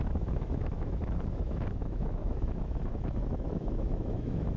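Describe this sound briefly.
Heavy wind buffeting on the microphone of a moving motorcycle, with the engine and road noise underneath.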